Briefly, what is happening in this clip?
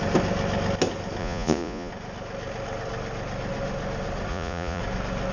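Tractor engine running steadily.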